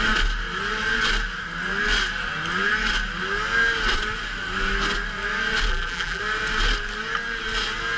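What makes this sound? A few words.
snowmobile engine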